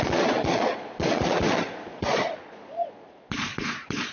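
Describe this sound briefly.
Fireworks going off in rapid runs of dense crackling bangs.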